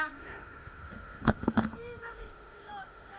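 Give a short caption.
Voices of people around.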